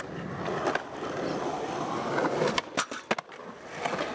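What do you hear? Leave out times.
Skateboard wheels rolling on concrete, broken by repeated sharp clacks of ollie pops, landings and the trucks grinding a concrete box ledge.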